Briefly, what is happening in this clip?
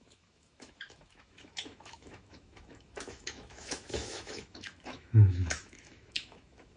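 Close-miked eating sounds of chewing and biting: many short irregular clicks and mouth noises.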